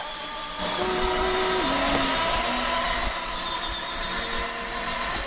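12-volt four-wheel-drive ride-on UTV's electric wheel motors running under way, a steady whine with some shifting tones, together with its tyres on concrete.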